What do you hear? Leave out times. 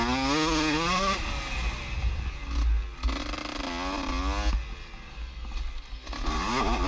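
Enduro dirt bike engine revving hard under acceleration, its pitch climbing in three or four pulls and dropping off in between as the rider shifts or backs off the throttle.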